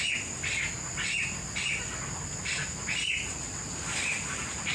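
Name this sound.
birds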